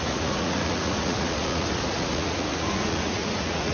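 Waterfall pouring over rock ledges into a pool: a loud, steady rushing of falling water.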